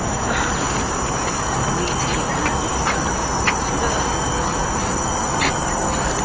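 Steady, high-pitched chorus of insects from the surrounding tropical forest canopy, with a few faint short chirps over it.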